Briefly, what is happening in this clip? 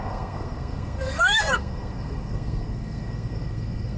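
African grey parrot giving three short calls that fall in pitch.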